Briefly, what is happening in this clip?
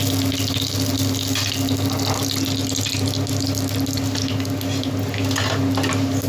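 Masala-coated vanjaram (seer fish) steak sizzling as it shallow-fries in hot oil in a small pan.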